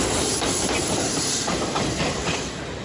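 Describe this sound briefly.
Level-crossing warning bell ringing in a steady pulse while a Toyama Chiho Railway 10030 series two-car electric train approaches and runs over the crossing.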